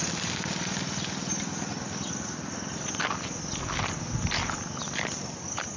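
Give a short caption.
Steady high calling of insects.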